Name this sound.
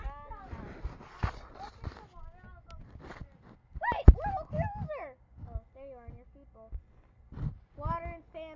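children's voices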